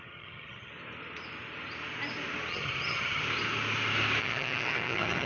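A motor vehicle passing on the street, its engine hum and tyre noise growing steadily louder to a peak about four and a half seconds in, then starting to fade.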